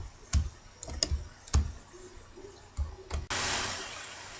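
A handful of short, sharp clicks, about five spread over three seconds, then a steady hiss of noise that cuts in suddenly about three and a half seconds in.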